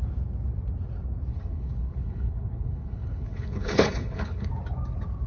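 Knock-off spinner of a gold Dayton wire wheel being worked by hand, with light metallic clicks and one sharp clack about four seconds in, over a steady low rumble.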